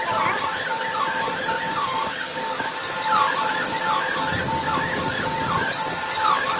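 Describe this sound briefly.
Machinery running with a steady hum.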